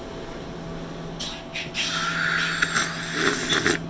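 A person slurping hot tea from a cup, drawing air in with the liquid to taste it, in a few airy surges lasting about two and a half seconds from about one and a half seconds in.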